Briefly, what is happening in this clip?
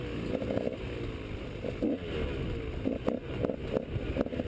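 KTM 150 XC's single-cylinder two-stroke dirt bike engine under way, revved hard and let off again and again, its pitch climbing and dropping repeatedly as the rider works the throttle and gears over rough ground.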